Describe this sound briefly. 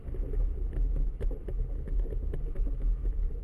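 Wind rumbling on the microphone of a GoPro camera aboard a boat, a low, uneven noise that swells and falls, with choppy harbour water lapping against the hull.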